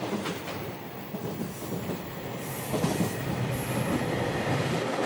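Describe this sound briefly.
A long container freight train rolling past close by, its wagons' wheels rumbling and clattering steadily over the track joints.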